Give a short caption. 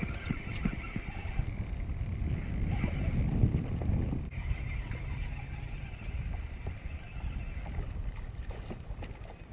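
Spinning reel being wound in stretches, a whirring that starts and stops, while a hooked fish pulls on the bent rod, over a steady low rumble.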